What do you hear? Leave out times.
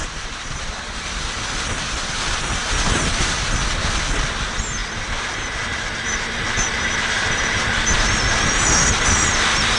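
Electric motor and propeller of a ParkZone T-28 Trojan foam RC plane running in flight, heard through its onboard camera, with heavy wind buffeting the microphone.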